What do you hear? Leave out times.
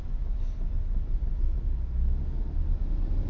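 Car being driven in city traffic: a steady low rumble of engine and road noise.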